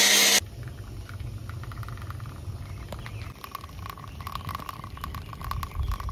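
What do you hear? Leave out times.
Pressure washer running, a steady motor-and-pump hum under the hiss of the water spray.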